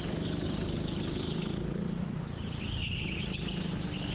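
Go-kart engine running steadily under way, heard from the driver's seat, with a higher whine that rises and fades twice.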